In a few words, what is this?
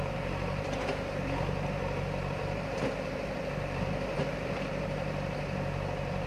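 backhoe engine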